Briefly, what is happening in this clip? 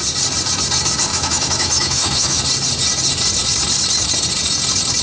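A stiff brush scrubbing rust off a vinegar-soaked steel knife blade.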